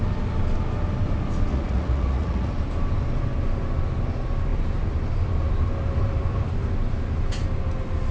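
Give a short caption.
A 2014 Isuzu Erga city bus's four-cylinder diesel engine and running gear rumbling while under way, heard from inside the passenger cabin.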